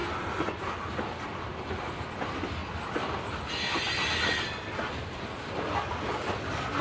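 Freight train of tank cars and covered hoppers rolling slowly past, steel wheels clattering and knocking over the rails. A brief high squeal from the wheels comes about three and a half seconds in and lasts about a second.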